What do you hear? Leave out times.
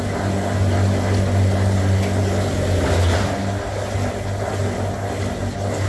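1962 Constructa K4 washing machine running a wash cycle: its motor hums steadily as the drum turns and the wet laundry and water churn inside.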